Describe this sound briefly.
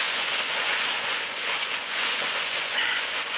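Rustling and crackling of leafy green stalks and dry bamboo leaf litter as they are pulled up and gathered by hand.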